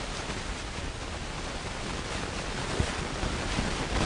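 Whiteboard eraser wiping across the board in strokes, over a steady hiss, with a light knock about three seconds in.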